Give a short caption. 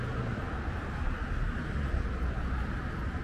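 Street traffic going by: a steady rumble and hiss of cars passing, with one vehicle passing louder.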